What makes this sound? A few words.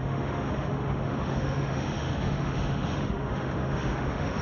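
jet ski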